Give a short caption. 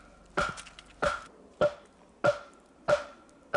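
A log used as a mallet strikes the top of a pointed dry spruce pole again and again, driving it into the ground.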